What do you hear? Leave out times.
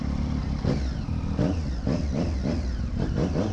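Sport motorcycle engine running at low speed.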